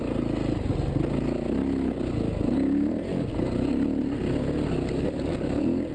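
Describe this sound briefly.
Off-road dirt bike engine under throttle, its pitch rising and falling continuously as the rider accelerates and backs off, heard close up from a handlebar-mounted camera.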